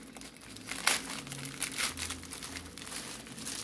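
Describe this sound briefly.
Plastic shipping envelope crinkling and rustling as it is torn open by hand, with bubble wrap and foam packing inside.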